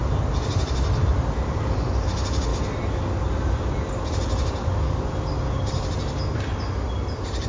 Utena, Lithuania, at the swamp near town
some swamp near my town...woodpeckers and so on...